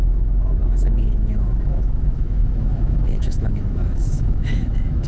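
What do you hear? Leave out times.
Steady low rumble of a moving coach bus, heard from inside the cabin, with indistinct voices over it.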